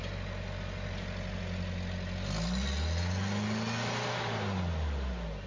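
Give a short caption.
Toyota Hilux SR5's 2.8 diesel engine pulling the pickup over loose dirt slopes, working harder as it goes.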